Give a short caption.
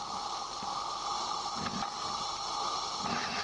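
Roundhouse Argyll live-steam model locomotive hissing steadily as it clears condensate from its cylinders.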